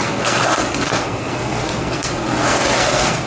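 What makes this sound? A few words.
paper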